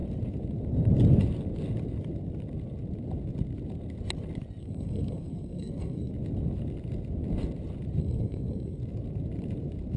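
Wind rumbling on the camera microphone of a skier running downhill through deep, light powder, with a louder gust about a second in and a few sharp clicks.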